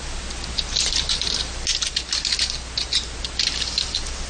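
Computer keyboard keys clicking as a short phrase is typed: a quick, uneven run of keystrokes starting about a second in, with one louder click near the middle.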